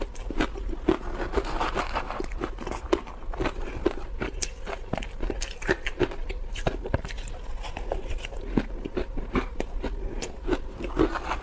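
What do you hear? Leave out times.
Close-miked chewing of soft shaved ice coated in matcha powder: a dense, continuous run of small crisp crunches and clicks as the ice is bitten and ground between the teeth.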